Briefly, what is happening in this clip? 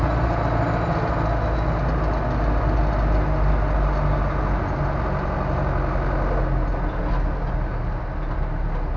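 Ursus C-385 tractor's four-cylinder diesel engine running steadily as the tractor drives, heard from inside the cab.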